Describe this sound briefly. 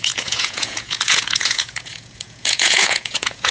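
The wrapper of a Score football card pack crinkling and being torn open by hand: a run of short crackles.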